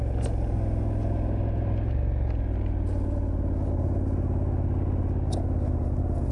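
KTM 1290 Super Adventure's V-twin engine running at steady revs while the motorcycle is ridden along, with a couple of faint clicks.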